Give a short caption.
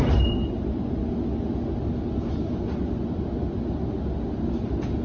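Sydney Trains Waratah B-set carriage.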